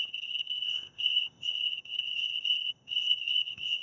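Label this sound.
cricket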